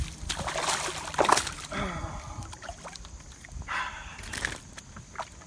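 Hooked bass thrashing at the water's surface: a run of splashes in the first two seconds, and another burst of splashing about four seconds in as it is lifted from the water.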